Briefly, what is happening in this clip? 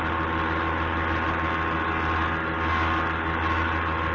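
Paramotor engine and propeller running at a steady cruise throttle: a loud, even engine note that holds one pitch.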